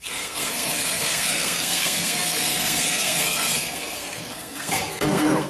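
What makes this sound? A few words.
bathtub faucet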